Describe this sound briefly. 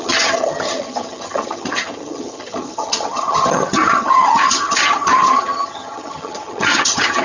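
Microwave popcorn kernels popping in a Stir Crazy electric popcorn popper.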